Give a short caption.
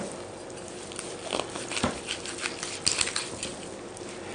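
Kitchen knife cutting a raw pheasant apart on a plastic cutting board: scattered clicks, crackles and knocks as the blade works through the joints and meets the board.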